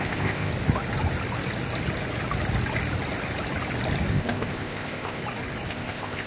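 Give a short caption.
Shallow rocky creek flowing steadily over stones and riffles, a constant babbling rush of water.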